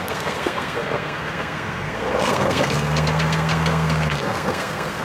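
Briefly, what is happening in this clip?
Mercedes-Benz GLE 350d's V6 diesel engine running as the SUV crawls over rough gravel, with stones crackling and popping under the tyres.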